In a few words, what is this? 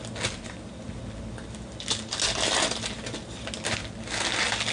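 foil wrapper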